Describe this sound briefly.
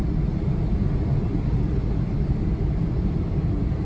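Cabin noise of a jet airliner on its landing approach: a steady, even rumble of engines and airflow, with a faint steady hum, heard from inside the cabin.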